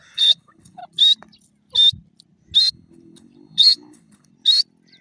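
Grey francolin (teetar) giving six short, sharp, high-pitched calls, evenly repeated about every three-quarters of a second.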